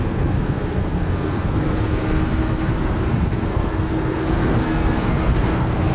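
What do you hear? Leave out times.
Riding noise on an electric kick scooter: wind rushing over the microphone with street traffic alongside.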